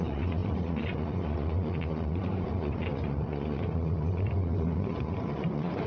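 London Underground train running at speed, heard from inside the carriage: a steady low rumble with light scattered clicking.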